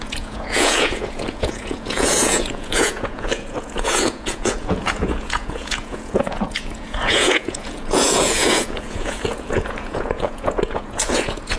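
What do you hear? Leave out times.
Close-miked eating.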